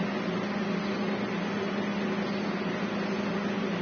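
Steady machine hum with a constant low-pitched tone over an even noise.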